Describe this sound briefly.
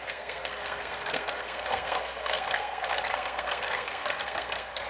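Motorized toy subway trains running on plastic track: a steady small-motor whine with rapid clicking and rattling, starting after a moment of silence.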